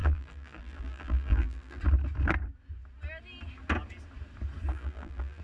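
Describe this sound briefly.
Pit-area noise: a steady low rumble of wind on the microphone, scattered knocks and clatter of handling close by, and people talking in the background.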